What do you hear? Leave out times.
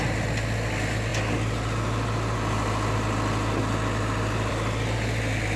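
JCB 3DX backhoe loader's diesel engine running steadily while the machine works its hydraulics.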